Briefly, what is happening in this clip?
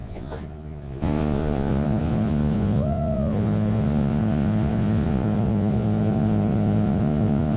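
Small tiller outboard motor running steadily at cruising speed.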